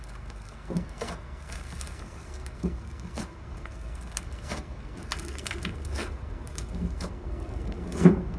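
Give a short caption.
Mixed glitter slime being kneaded, poked and stretched by hand, giving off irregular wet clicks and pops as air pockets squeeze out.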